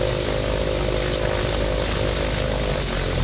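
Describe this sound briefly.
Thruster T600N microlight's engine and propeller running, heard from the open cockpit.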